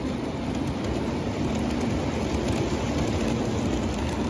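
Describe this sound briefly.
Lionel O-gauge toy trains running on tinplate track.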